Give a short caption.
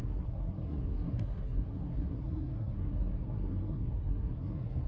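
Steady rumble of a car driving through a road tunnel, engine and tyre noise heard from inside the cabin.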